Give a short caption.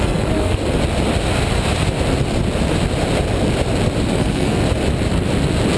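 Steady, loud wind noise from the airflow rushing over the microphone of a camera mounted on a hang glider in flight.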